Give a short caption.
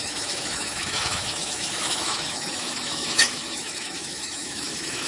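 Running water gushing steadily, starting abruptly.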